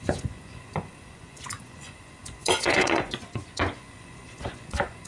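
Kitchen knife cutting a boiled bamboo shoot on a plastic cutting board. A few separate cuts come first, then a louder rustling noise lasting about half a second around the middle, then steady chopping at about three strokes a second near the end.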